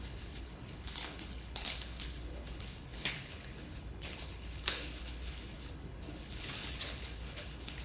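Thin white wrapping being unrolled from a remote control, rustling and crinkling in scattered soft crackles, with one sharper snap about four and a half seconds in.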